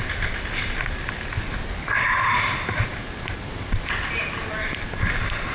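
Lull between points: a few scattered light clicks of a ping pong ball bouncing, the sharpest about three and a half seconds in, and a short breathy noise about one and a half seconds in.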